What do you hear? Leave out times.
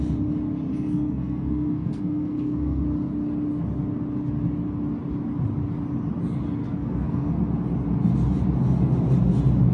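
Running noise heard inside a moving tram.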